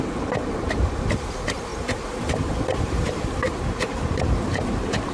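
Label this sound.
chopping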